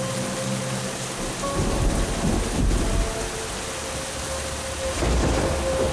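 Heavy rain falling steadily, with low rumbles of thunder about one and a half to two and a half seconds in and a louder roll of thunder about five seconds in.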